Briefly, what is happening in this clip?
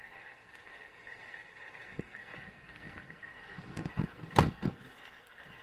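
Overland RS3 model locomotive running on track, its Tsunami sound decoder playing a diesel engine sound through the model's onboard speaker, a steady running sound with an even pulse.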